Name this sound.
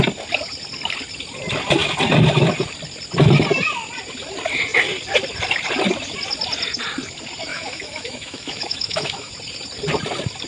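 water splashing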